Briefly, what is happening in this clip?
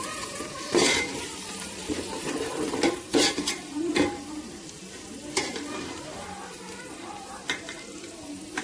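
A perforated steel spoon stirring a mint, coriander and green-chilli paste into fried onions in hot oil in a metal pot.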